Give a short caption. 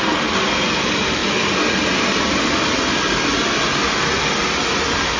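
First-generation Xiaomi Mi robot vacuum running: a steady whirring fan noise as it drives about on its laser-mapping pass before cleaning.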